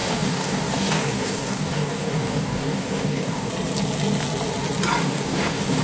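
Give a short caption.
Chopped onion, garlic and peppers sizzling steadily in hot oil in a frying pan, with a slotted metal spatula stirring and scraping, clicking against the pan again and again.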